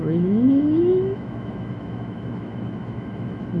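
A woman's drawn-out, wordless "hmm" while thinking, its pitch rising steadily over about a second and a half. Quiet room tone with a faint steady hum follows.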